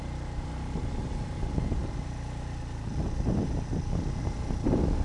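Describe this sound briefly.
Motor scooter engine running as it rides along, with wind buffeting the microphone.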